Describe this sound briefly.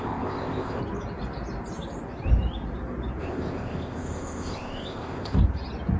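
Small birds chirping over a steady outdoor hiss.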